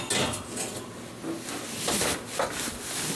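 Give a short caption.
Enamelled cast-iron skillet set on an oven's wire rack and the rack pushed in: a few metallic clanks and scrapes.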